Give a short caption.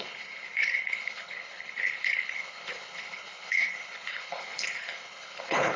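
A metal fork clinking and scraping against a plate of food in sharp single clicks.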